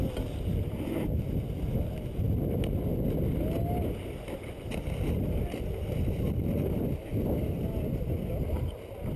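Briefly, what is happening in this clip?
Wind buffeting the microphone of a body-mounted camera as the wearer skis downhill, an uneven low rumble that surges and dips.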